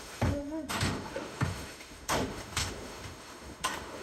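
A series of about six sharp knocks of hard objects striking, unevenly spaced, with a short voice sound just after the first knock.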